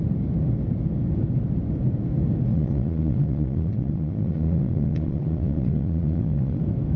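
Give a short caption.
Steady in-flight cabin noise of an Airbus A330-300: the low, even rumble of its General Electric CF6-80E1 turbofans and the rush of air past the fuselage, heard inside the passenger cabin.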